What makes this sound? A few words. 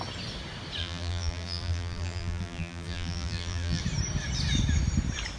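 bird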